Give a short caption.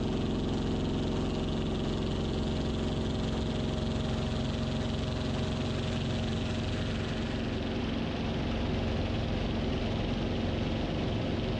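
Yak-3 warbird's piston engine running steadily, heard from inside the cockpit through an aerobatic roll: a dense, even engine drone at constant loudness.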